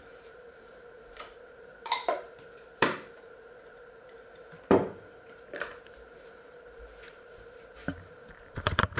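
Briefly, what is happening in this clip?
Kitchen things being handled on a wooden table.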